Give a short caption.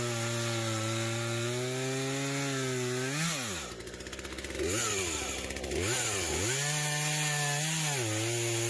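Chainsaw cutting through an ash log, its engine note wavering under load.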